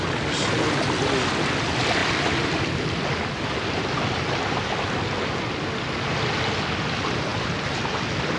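Steady rushing of water, like surf or waves, with no distinct events.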